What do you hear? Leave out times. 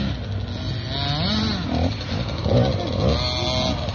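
Dirt bike engines running on a trail, the revs rising and falling again and again with the throttle, more than one bike at once.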